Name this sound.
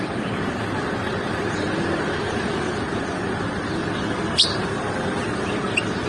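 finch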